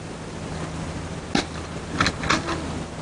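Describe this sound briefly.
Scattered airsoft pistol shots.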